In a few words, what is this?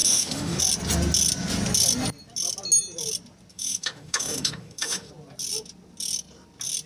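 ratchet wrench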